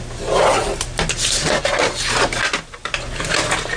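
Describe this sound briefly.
A scoring stylus drawn along a scoring board's groove through thick cardstock, in two rubbing strokes.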